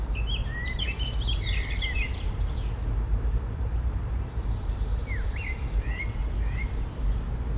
Stadtpark, Graz, Österreich - Startpark Graz Pont Morning
Stadtpark in Graz, close to the Glacisstraße (B67)
morning recording, water supply system of pont, no people, far street noise, birds, ducks, doves